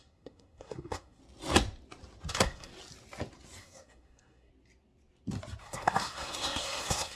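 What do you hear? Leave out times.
A taped cardboard shipping box being worked open by hand: a string of short sharp clicks and scrapes against the cardboard and tape, a brief pause.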